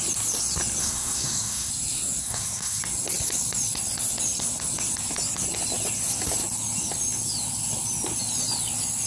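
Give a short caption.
Birds chirping in the background.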